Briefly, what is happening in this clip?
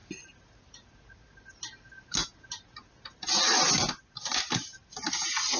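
Sliding paper trimmer cutting paper.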